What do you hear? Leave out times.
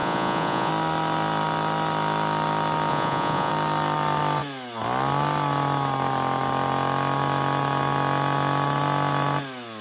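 Echo 331EVL 33.4 cc two-stroke chainsaw held at high revs with the chain running, a steady note.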